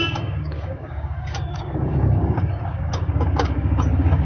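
A steady low engine hum that grows louder towards the end, with a few sharp clicks and taps over it.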